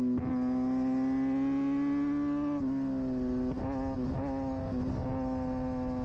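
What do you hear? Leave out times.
A 2009 Kawasaki ZX6R's 600 cc inline-four engine at high race revs, heard from a camera on the bike.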